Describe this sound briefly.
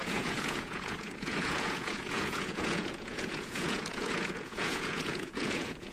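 Black plastic tarp crinkling and rustling as it is handled, shaken out and folded, with sharper crackles now and then.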